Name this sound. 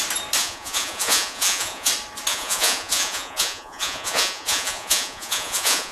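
loom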